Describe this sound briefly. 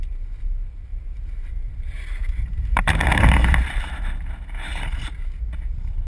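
Longboard wheels rolling on asphalt as riders pass the camera.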